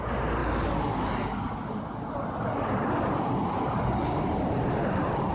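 Road traffic passing on a two-lane country road: a steady rush of tyre and engine noise from a lorry and cars, swelling as they come by. It cuts off suddenly near the end.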